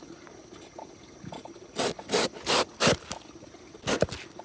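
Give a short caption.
Repeated scraping strokes, as of something rubbed or sawn back and forth against a hard surface, coming in short runs of three to five quick strokes with brief pauses between.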